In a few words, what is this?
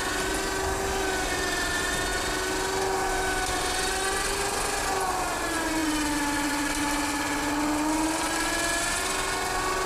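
utility vehicle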